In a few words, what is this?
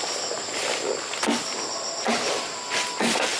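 machete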